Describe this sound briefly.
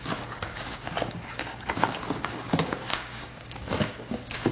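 A small cardboard shipping box being opened by hand and the bubble wrap inside crinkling as the item is pulled out and unwrapped: an irregular run of crackles, rustles and cardboard scrapes.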